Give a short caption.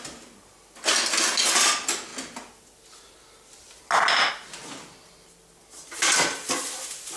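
Metal kitchenware clattering as a drawer of pans and utensils is rummaged through.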